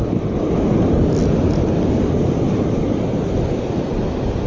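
Wind buffeting the action camera's microphone in a loud, rough rumble, over the rush of surf breaking on the beach.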